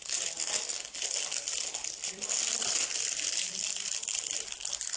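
Small clear plastic bags crinkling and rustling as they are handled, in many short irregular crackles.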